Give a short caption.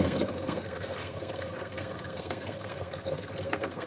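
Water running and splashing, with scattered knocks and clatter of kitchenware.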